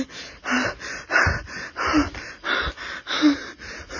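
A man breathing hard and fast, each breath a short gasp with a slight voice to it, about one and a half breaths a second.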